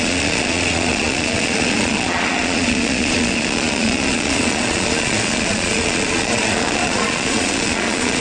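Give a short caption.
Steady machine noise: a continuous whirring hum with several steady tones running through it, unchanging throughout.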